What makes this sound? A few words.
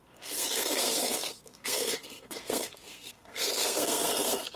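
noodle slurping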